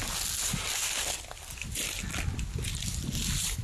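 Footsteps through dry grass and dead weeds, with faint irregular crackles, over a low wind rumble on the microphone.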